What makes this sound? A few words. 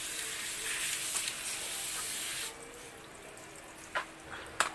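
hose nozzle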